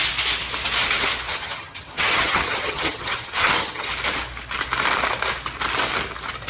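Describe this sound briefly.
Aluminium foil crinkling and rustling as it is folded and pressed tightly around a rack of beef ribs, in irregular surges with brief pauses.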